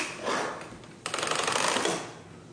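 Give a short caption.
Hard clattering knocks of a baby's plastic push walker and a measuring cup on a tile floor: a few separate knocks.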